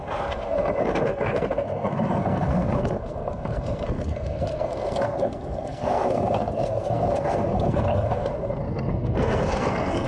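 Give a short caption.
Cruiser skateboard wheels rolling along a concrete sidewalk: a steady rumble with many small clicks.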